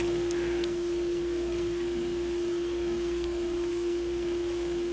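A steady hum at a single pitch, held unchanged, over faint background hiss.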